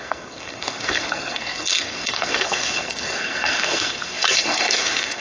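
Carbon fishing pole being broken down hand over hand, its sections giving sharp clicks and knocks, two of them loud. Short rushes of splashing water come between them as a hooked carp is drawn in toward the landing net.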